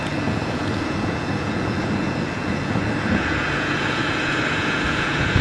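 Gas stove burner flame running with a steady rushing hiss under a pot of milk that has just been put on to heat.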